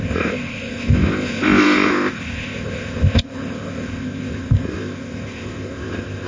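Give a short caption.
Honda CRF150R four-stroke single-cylinder dirt bike engine revving up and easing off over and over through the gears on a rough trail. Short knocks come from the bike hitting bumps.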